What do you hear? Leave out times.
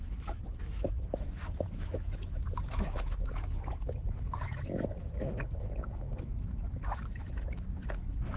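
Soapy water splashing and sloshing in a plastic basin as a wet kitten is washed by hand, with the kitten meowing several times.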